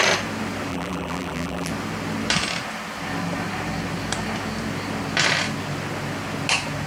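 Plastic LEGO plates and bricks being pulled apart by hand: a few short clicking snaps a couple of seconds apart, the loudest just after the start and a sharp one near the end.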